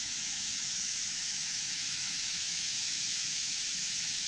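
Pyrotechnic spark fountains on the horns of a fire-bull figure, spraying sparks with a steady, loud hiss.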